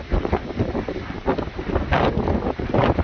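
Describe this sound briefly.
Strong, gusty storm wind buffeting the microphone, with heavy surf breaking on the shore underneath.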